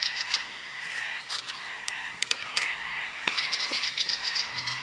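Birds calling: two runs of quick high chirps, one at the start and one in the second half, with a few sharp single notes between them over a steady background chorus.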